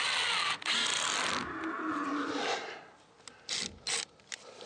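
Cordless drill driving screws through plywood into a wooden frame, in two short runs with a brief break about a second in, then trailing off. A few sharp clicks follow near the end.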